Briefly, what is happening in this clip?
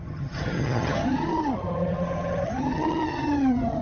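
FPV racing quadcopter's brushless motors (Emax Eco 2400KV on Azure props) whining, the pitch climbing and dropping again and again as the throttle is punched and chopped.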